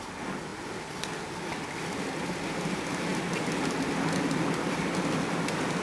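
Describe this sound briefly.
A bunch of racing bicycles passing close by: tyres hissing on tarmac, with scattered chain and freewheel clicks.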